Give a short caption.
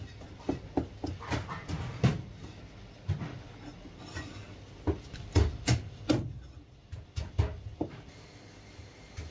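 Heavy Chinese cleaver chopping marinated meat on a cutting board: sharp knocks in quick runs, with short pauses between runs.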